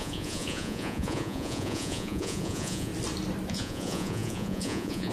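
Two people eating rice and curry by hand: wet chewing and lip-smacking, with the squelch of fingers mixing rice in metal plates, as many short wet clicks throughout. A steady low hum lies underneath.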